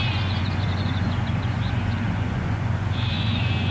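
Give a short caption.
Lambs bleating.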